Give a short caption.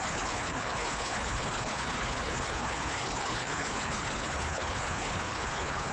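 Steady hiss of rain and of traffic on a wet road.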